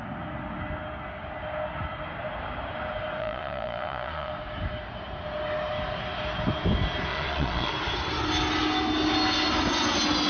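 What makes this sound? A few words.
jet airliner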